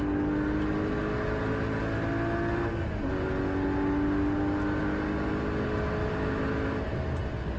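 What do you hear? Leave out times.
Porsche Cayman GT4's flat-six engine heard from inside the cabin at track speed, its note climbing steadily under load.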